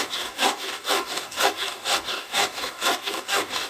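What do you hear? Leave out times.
Hand-made bow saw cutting through a dead standing tree trunk.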